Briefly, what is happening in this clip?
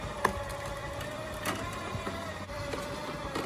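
Electric winch motor whining under heavy load as it drags a 4,000 lb pallet of concrete bags.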